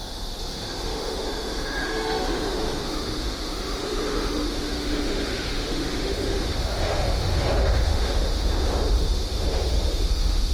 大海里, Dayuan Dist., Taoyuan City - Cicadas and the plane
Cicadas and Birds sound, Near the airport, take off, Many people are watching the plane